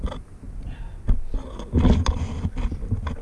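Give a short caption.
Irregular scraping, shuffling and knocks of a person crawling over loose wet soil and rock at a narrow tunnel opening, with heavy bumping and rubbing of the camera held close against the ground.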